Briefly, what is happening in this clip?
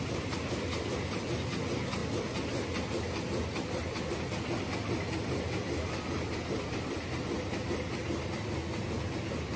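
DAKIOU double-head paper hamburger-box forming machine running at production speed, set to 150 boxes a minute: a steady, rapid mechanical clatter.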